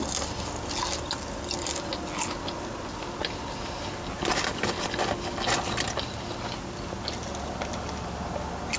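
A person chewing and biting fried fast food close to the microphone: scattered soft crunches, clicks and wet mouth sounds over a low steady hum.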